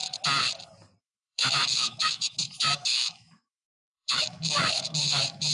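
A person's voice coming over a video-call connection, harsh and hissy, in three bursts with abrupt silent gaps between them, too garbled to make out words.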